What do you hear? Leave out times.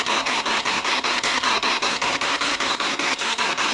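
SB7 spirit box sweeping through radio stations.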